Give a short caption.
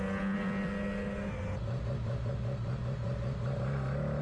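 Ported rotary engine in a pickup truck pulling through the gears.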